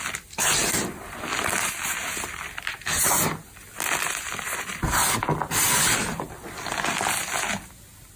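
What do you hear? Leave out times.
Hands squeezing and crumbling soft gym chalk (magnesium carbonate) blocks into powder.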